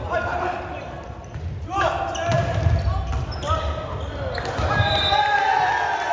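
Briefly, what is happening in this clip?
Volleyball rally in a gym: the ball is served and repeatedly struck by hands and forearms, each hit a short slap, over players and spectators shouting and calling throughout.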